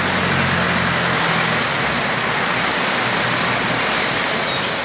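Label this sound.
vehicle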